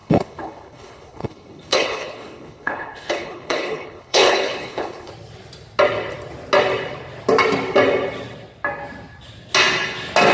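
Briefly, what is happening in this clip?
Metal parts of a manual push tile cutter clinking and knocking as they are handled and adjusted.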